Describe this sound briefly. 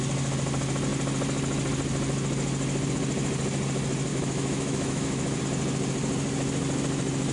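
Robinson R44 Raven I helicopter in cruise flight, heard from inside the cabin: the loud, steady drone of its six-cylinder piston engine, rotors and transmission. One low hum dominates, with a few higher tones over a steady rush, and the pitch holds constant.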